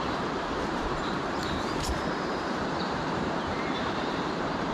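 Steady rush of river current flowing past the wading angler, with one small click about two seconds in.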